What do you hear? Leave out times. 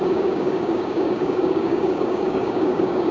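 Steady low background noise with a faint continuous hum.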